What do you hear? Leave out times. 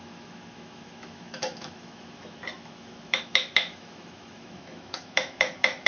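Litton automated glass lathe running through its cycle after a bend.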